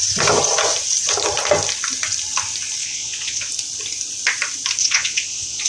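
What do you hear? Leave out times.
Whole dried red chillies and panch phoron seeds sizzling in hot mustard oil in a kadai, with a steady hiss and many small crackles. A wooden spatula stirs and scrapes through the oil.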